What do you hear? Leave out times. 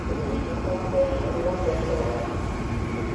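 Steady low rumble and hum of a Meitetsu 3150 series electric multiple unit standing at a station platform, its onboard equipment running while it waits to depart.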